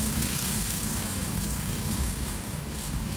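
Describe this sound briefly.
Steady low rumble of a car's engine and tyres heard from inside the moving car's cabin, with city traffic outside.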